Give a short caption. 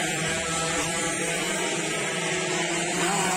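Two-stroke Yamaha F1ZR racing motorcycles running hard, several engines at once, their pitch rising and falling as they accelerate and change gear.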